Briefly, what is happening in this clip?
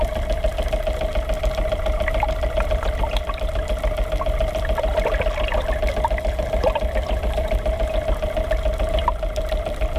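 Underwater noise as picked up by a camera submerged in the sea: a loud, continuous low rumble of moving water.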